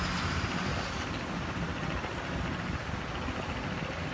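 A fishing boat's engine running steadily, a low drone.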